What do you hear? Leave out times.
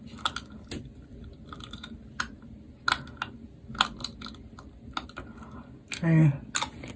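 Byte clear plastic aligner trays being prised at the teeth with fingertips: an irregular run of sharp little clicks and wet snaps as the tight-fitting trays resist coming off.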